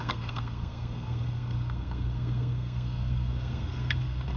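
A steady low motor hum, with a few short clicks and rustles as boxed bottles and other items are handled, a cluster just after the start and another about four seconds in.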